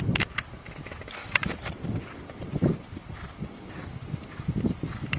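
Hoofbeats of a barefoot Appaloosa–Thoroughbred cross mare moving on a dirt arena under a rider: irregular dull thuds with a few sharper clicks.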